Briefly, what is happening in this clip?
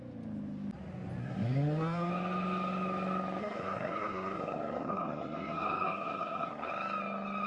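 A car sliding with its rear tyres spinning, engine held at high revs and tyres squealing without a break.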